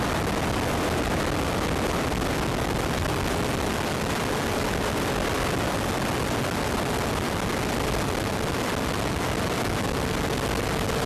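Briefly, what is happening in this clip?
Four-stroke racing kart engine running under throttle, heard close up from a microphone on the kart with heavy wind noise.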